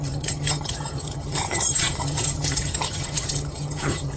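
Handling noise as a potted pandan plant is adjusted in its plastic bucket: scattered light clicks and clinks, the sharpest about one and a half seconds in and another knock about three and a half seconds in, over a steady low hum.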